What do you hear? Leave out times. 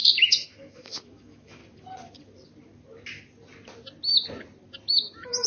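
Small birds chirping and trilling, with a few knocks as ingredients are tipped from a measuring cup into a blender jar.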